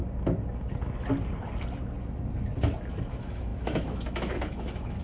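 Water sloshing and splashing in a boat's fish hold as a landing net scoops a large fish out, with several sharp knocks scattered through and water dripping as the net lifts clear, over a low steady hum.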